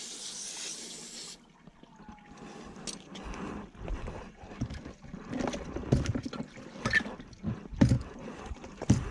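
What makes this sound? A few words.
hose spray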